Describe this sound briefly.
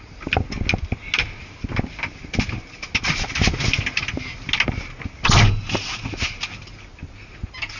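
Irregular clicks and knocks of the cab door and controls of a Claas Arion 640 tractor being handled.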